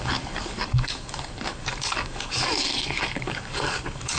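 Close-up eating sounds: chewing mouthfuls of rice and braised hairtail, with short clicks of wooden chopsticks against the plate. A louder noisy sound comes shortly before the end.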